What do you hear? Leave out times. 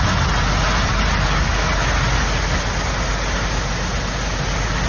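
Fast-flowing stream rushing over rocks: a steady rushing noise, with a low rumble of wind on the microphone.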